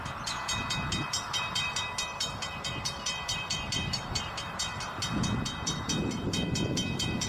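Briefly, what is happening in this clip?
Western Cullen Hayes mechanical level-crossing bell ringing rapidly and steadily, the warning that the crossing has activated for an approaching train.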